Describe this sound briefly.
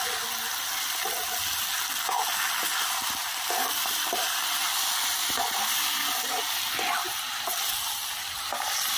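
Wild hen pieces with onion, tomato and spices sizzling in a steel kadai, a metal spoon stirring and scraping through them with scattered sharp clinks against the pan.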